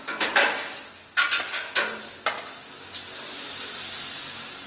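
A broom clattering and knocking against a frame and the tiled floor: a run of sharp knocks in the first three seconds, then softer scraping of the bristles over the floor.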